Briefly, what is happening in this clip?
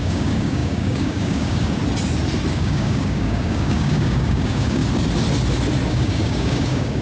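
Double-stack intermodal freight train's container well cars rolling past, a steady low rumble of steel wheels on rail with occasional sharp clacks.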